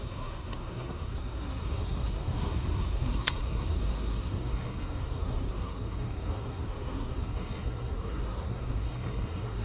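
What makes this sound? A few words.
creek water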